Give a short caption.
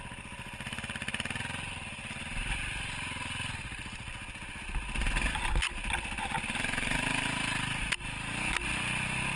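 Dirt bike engine running as the bike is ridden along a bumpy trail, with sharp knocks and clatter.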